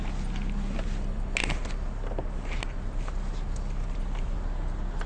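Steady low rumble of car and road traffic, with one sharp knock about one and a half seconds in and a few lighter clicks of handling after it.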